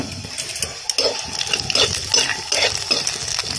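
Cumin seeds sizzling in hot oil in a kadai with a bay leaf and dried red chilli, the tempering for the dish, with a metal spatula stirring and clicking against the pan. A sharp click near the end is the loudest sound.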